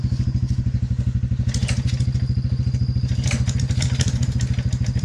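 Small off-road vehicle engine idling steadily with a rapid even throb, and a few short clattering knocks about one and a half and three seconds in.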